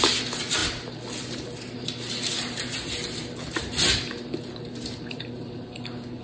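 Soft clicks and scrapes of a metal fork on a paper plate as a bite of meatloaf is cut and lifted, then quiet chewing, over a faint steady hum.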